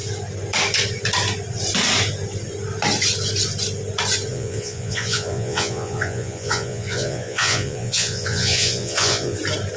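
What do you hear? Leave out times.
Metal ladle knocking and scraping against a steel wok at an irregular pace as penne is stirred into thick tomato sauce.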